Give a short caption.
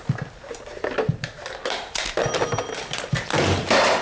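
Irregular rustling, clicks and knocks of objects and cord being handled.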